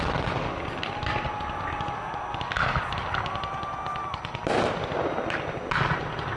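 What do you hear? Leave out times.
Fireworks display.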